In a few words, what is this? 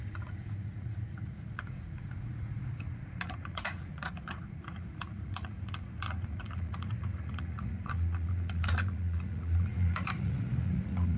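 screwdriver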